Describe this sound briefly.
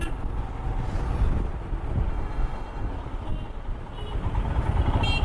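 Royal Enfield Himalayan 411's single-cylinder engine running at low speed in slow, dense traffic, with steady road rumble.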